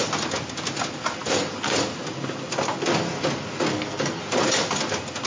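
Watkiss PowerSquare 200 bookmaking machine running, its book stacker taking in finished books: a run of uneven mechanical clacks and clicks, a couple each second.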